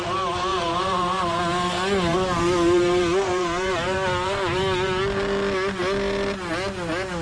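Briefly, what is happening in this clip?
Off-road hill-climb engine at high revs, its pitch wavering as the throttle is worked.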